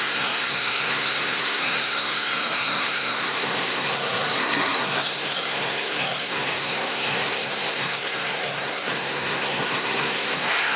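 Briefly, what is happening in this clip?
CNC laser cutting machine cutting sheet steel: a loud, steady hiss, with a thin high-pitched whine that switches on and off again and again.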